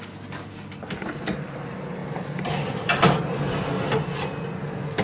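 A ceramic baking dish is slid into a wall oven onto the metal rack, with a clatter about two and a half seconds in. The oven door is then shut and a control button pressed, giving a few sharp clicks near the end.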